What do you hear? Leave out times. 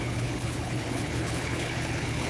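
Hotteok pancakes frying on a flat steel griddle, with a steady low hum underneath.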